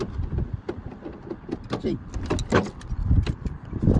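Irregular sharp metallic clicks and knocks of a hand tool working on a scrapped car's door.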